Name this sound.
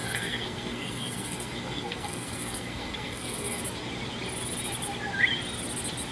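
insects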